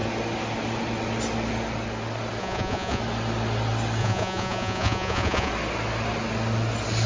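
SEPTA Silverliner V electric multiple-unit railcar standing at the platform, its electrical and air-conditioning equipment giving a steady low hum with blower noise.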